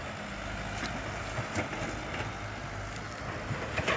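Caterpillar E120B hydraulic excavator's diesel engine running steadily, with a few sharp knocks and snaps as the arm works into the brush; the loudest cluster comes just before the end.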